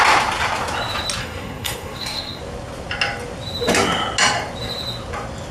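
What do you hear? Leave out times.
Wrench and metal tine parts clinking and knocking together as a tiller's rear tines are worked on by hand: a handful of separate sharp metallic clinks with short ringing.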